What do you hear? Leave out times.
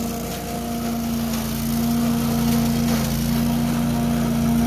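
Billy Goat debris vacuum loader's 18 hp V-twin Vanguard engine running steadily under load, with the rush of air and leaves being sucked up the hose into the impeller.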